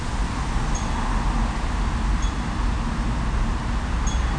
Casa del Reloj, 14h
The clock of Casa del Reloj is a typical soundmark of Legazpi/Arganzuela district.
Madrid, Spain, 21 November 2010